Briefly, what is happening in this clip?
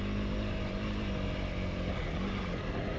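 Honda CRF300L single-cylinder motorcycle engine running steadily while being ridden, its pitch dipping and recovering a few times as the throttle changes.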